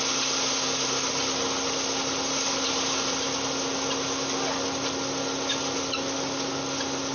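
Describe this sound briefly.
Electric posho mill (a hammer mill driven by an electric motor) running steadily while grinding maize into flour: a constant motor hum under a noisy rush, with scattered small ticks.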